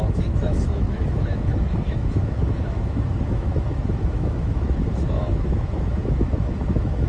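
Steady road and wind noise of a car cruising at highway speed: an even low rumble that holds level throughout.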